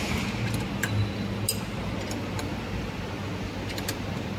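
Stainless steel elbow pipe and valve fittings of a filling machine being handled by gloved hands: a soft knock at the start, then scattered light metallic clicks and ticks, the sharpest just under one and a half seconds in, over a faint steady hum.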